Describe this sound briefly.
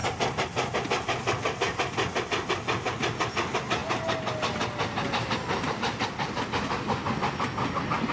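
Steam locomotive working a passenger train, its exhaust beating in a fast, even rhythm that grows steadily louder as the train approaches and passes.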